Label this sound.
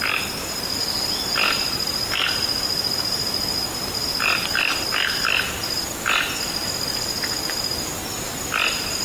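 toucan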